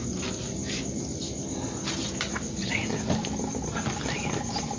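Crickets chirring steadily in a high, finely pulsing band, with a few light knocks along the way.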